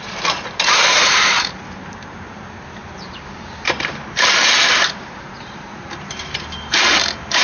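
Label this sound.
impact driver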